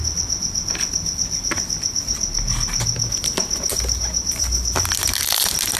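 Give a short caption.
A cricket chirping in a steady, fast pulsing trill throughout.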